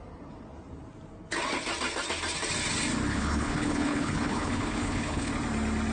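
Peugeot 206 engine being started for the first time after a cylinder-head rebuild: the starter cranks briefly, the engine catches with a sudden jump in loudness under one and a half seconds in, then settles into a steady idle. The exhaust is somewhat loud, which the mechanic puts down to a leak, likely at the middle silencer.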